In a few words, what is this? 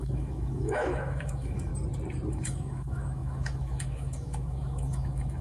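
dog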